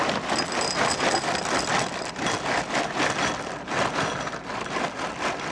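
Dry ring cereal pouring from a plastic bag into a ceramic bowl: a continuous dense rattle of many small pieces hitting the bowl and each other.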